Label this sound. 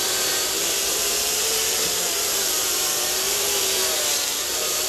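electric chainsaw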